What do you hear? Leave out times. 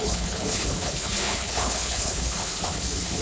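Steaks sizzling on a gas grill's grate over open flame, with a few sharp clicks of metal tongs against the grate.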